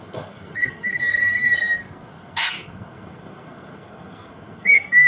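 Pet ringneck parakeet whistling: a long steady whistle about half a second in, a short harsh squawk near the middle, and a second, shorter whistle near the end.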